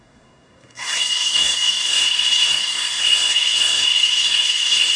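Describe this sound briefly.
Angle grinder running while it smooths the cut edges of a stainless steel mesh.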